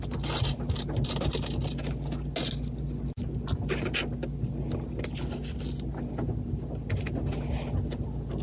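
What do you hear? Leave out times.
A thin wire pick and small metal parts scraping and clicking against the diecast metal body of a Tillotson diaphragm fuel regulator as its valve and passages are probed by hand. The handling noises come in short scattered strokes.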